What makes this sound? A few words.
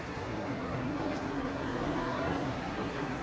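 traffic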